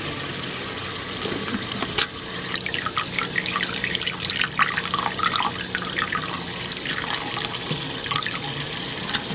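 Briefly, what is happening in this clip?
Bathroom sink tap running into the basin.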